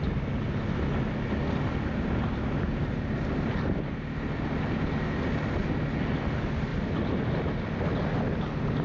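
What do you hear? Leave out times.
ATV engine running steadily while riding, its low drone constant throughout, with heavy wind noise buffeting the microphone.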